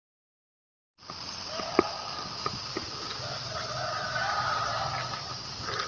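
Silence for about a second and a half, then outdoor ambience: a steady high-pitched insect drone with faint wavering animal calls and a few small clicks.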